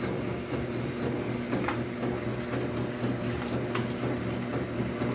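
Steady low mechanical hum, with a few faint taps or clicks about one and a half and three and a half seconds in.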